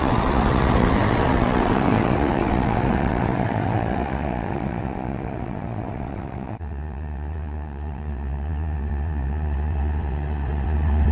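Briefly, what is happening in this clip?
Diesel road trains, prime movers hauling multiple trailers, driving by on a street: a steady low engine drone that swells as each truck approaches. Three separate passes follow one another.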